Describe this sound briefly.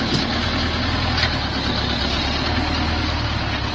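Engine of a loaded six-wheel logging truck running steadily as it crawls over a muddy forest track.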